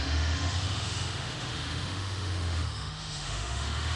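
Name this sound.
truck engine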